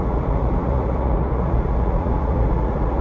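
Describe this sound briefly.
Steady road and engine noise inside a car driving at freeway speed, with a constant low drone.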